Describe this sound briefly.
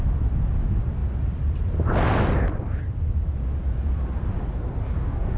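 Wind buffeting the microphone of a camera on a selfie stick during a tandem paraglider flight: a steady low rumble.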